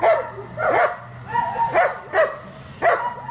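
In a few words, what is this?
dog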